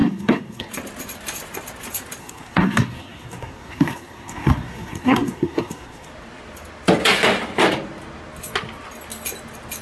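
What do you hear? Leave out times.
Raw chicken strips being shaken in a lidded plastic container of flour breading: irregular knocks and rattles in bursts.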